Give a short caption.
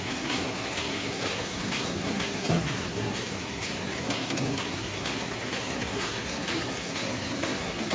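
Steady, fast clatter of running factory machinery.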